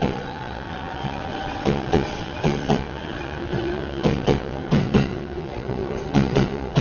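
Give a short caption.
JR East E231 series electric multiple unit pulling away and gathering speed: the traction motors' inverter whine rises slowly in pitch over a steady rumble. The wheels clack over rail joints in pairs, the clacks coming more often as it accelerates.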